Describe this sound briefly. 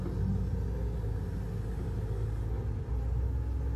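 Heavy diesel engines of a Komatsu HB205-1 hybrid excavator and a dump truck running steadily as the excavator loads soil into the truck.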